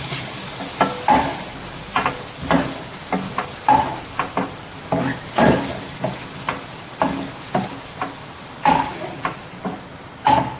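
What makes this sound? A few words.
frying pan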